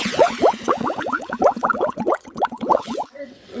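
Water bubbling: a fast run of short, rising gurgling pops, several a second, that stops suddenly about three seconds in.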